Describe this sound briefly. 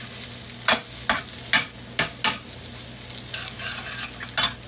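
Glass noodles, mushrooms and vegetables sizzling in a stainless steel skillet while being stir-fried, with a wooden spatula and a metal spatula knocking and scraping against the pan in irregular sharp clicks over the steady frying hiss.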